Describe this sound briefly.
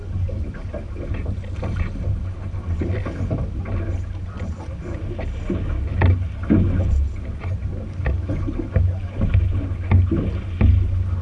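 Drift boat being rowed on a river: oar strokes and splashes, with a few sharp knocks, over a steady low rumble.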